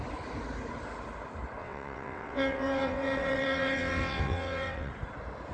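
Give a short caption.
Trucks driving past in a convoy, engines and tyres running.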